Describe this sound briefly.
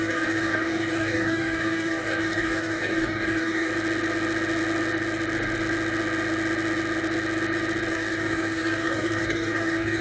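Yamaha TDM motorcycle's parallel-twin engine running at a steady cruising speed, its pitch holding constant, heard through an action camera's waterproof housing along with the rush of riding.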